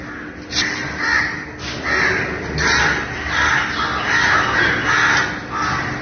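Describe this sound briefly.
A bird calling repeatedly.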